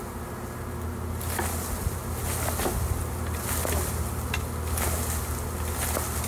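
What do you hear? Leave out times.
A swarm of honeybees buzzing steadily as their branch is shaken, with scattered sharp clicks.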